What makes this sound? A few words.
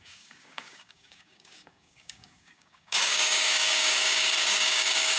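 belt sharpener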